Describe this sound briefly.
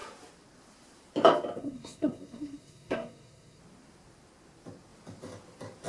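Hand-pushed carving chisel paring very hard keyaki (Japanese zelkova) wood.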